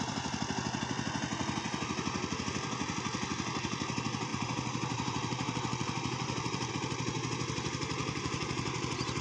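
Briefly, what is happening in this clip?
Two-wheel power tiller's single-cylinder diesel engine running steadily with a fast, even beat as it drives through a wet rice field.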